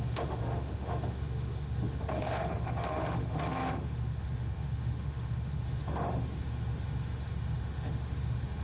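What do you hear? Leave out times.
Masterbuilt rotisserie running: a steady low motor hum as the square spit rod turns in its bushing, broken by a few sharp clicks and short squeaky creaks.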